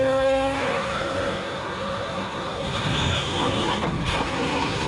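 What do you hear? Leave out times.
Lamborghini Murciélago R-SV GT1's 6.5-litre V12 heard from inside the cockpit, pulling hard in a high gear with the revs climbing slowly.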